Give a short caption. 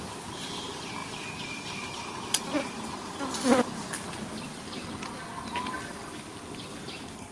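Insects buzzing and chirping steadily in the background.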